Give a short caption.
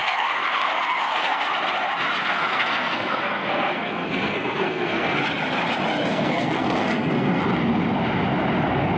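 Jet engines of a Blue Angels F/A-18 Hornet making a fast pass.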